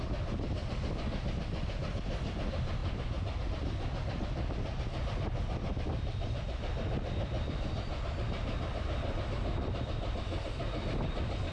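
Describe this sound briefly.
Train hauled by Reading & Northern steam locomotive 2102 running on the track, with a steady, unbroken rumble of wheels on rails.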